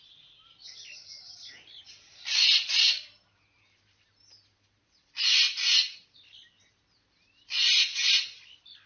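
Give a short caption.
Racket-tailed treepie calling.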